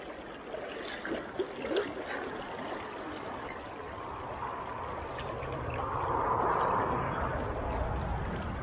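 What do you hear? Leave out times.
Fast river swollen with spring runoff rushing and gurgling along the bank.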